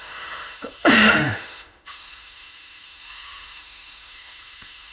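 Small electric motor and gearing of a model ship's anchor winch whirring with a thin whine that wavers slowly up and down in pitch as the anchors are raised. A little over half a second in, one loud short vocal burst falling in pitch cuts across it.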